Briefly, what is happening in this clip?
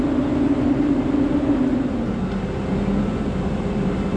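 Heavy diesel engine of logging machinery running steadily under load.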